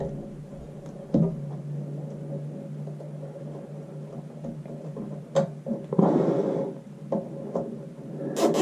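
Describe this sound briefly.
Plastic zip ties and wiring being handled overhead.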